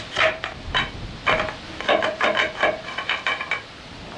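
Broom handle scraping and knocking against the concrete of a septic tank riser as it is worked into notches cut in the rim: a quick run of short scrapes and taps that stops near the end.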